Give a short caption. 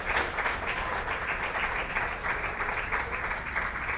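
Audience applauding, dying away to faint scattered claps.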